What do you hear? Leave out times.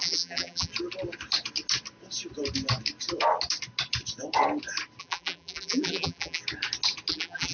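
Computer keyboard being typed on: rapid, irregular keystroke clicks as a short list of words is entered.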